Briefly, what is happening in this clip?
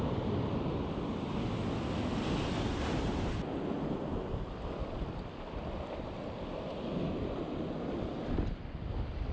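Atlantic surf breaking and washing over granite rocks close by, with wind buffeting the microphone.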